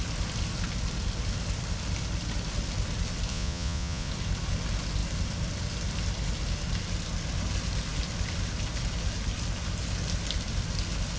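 Steady rushing noise with a deep rumble underneath, typical of wind on the microphone by open water.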